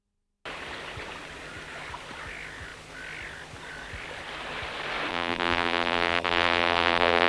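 Small waves washing in over sand and rocks at the shoreline, a steady wash that swells louder over the last few seconds. It begins after a brief dead silence at the start.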